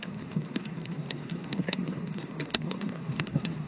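Small cherry-wood and dry-kindling fire crackling, with irregular sharp pops and snaps over a faint hiss.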